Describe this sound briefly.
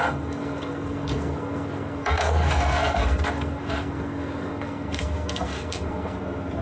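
Metal tools and parts clinking and knocking on a milling machine being worked on by hand.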